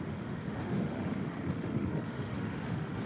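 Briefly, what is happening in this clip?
Cars and a pickup truck passing close by on the road, mixed with wind rumbling on the microphone.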